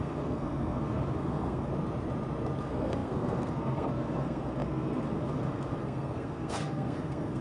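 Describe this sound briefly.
Limited Express Sonic tilting electric train heard from inside the passenger cabin, running at speed with a steady rumble and hum.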